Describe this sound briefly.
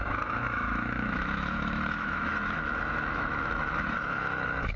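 Yamaha YZ450F's single-cylinder four-stroke engine being ridden hard, revs rising and falling again and again through the track's jumps and turns. A few sharp knocks break through along the way.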